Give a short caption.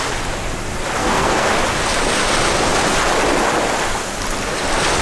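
Small waves breaking and washing up a sandy beach.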